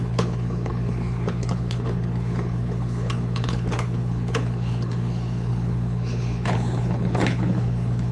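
Scattered light clicks and knocks of plastic toy vehicles being handled and set down on a plastic tabletop, over a steady low hum.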